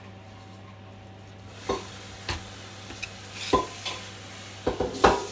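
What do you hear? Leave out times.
Carving knife sawing through cooked pork and scraping and clinking on a stainless steel tray, with a carving fork holding the meat.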